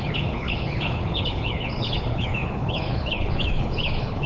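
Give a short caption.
Several songbirds chirping and trilling continuously, with quick overlapping notes, over a steady low background rumble.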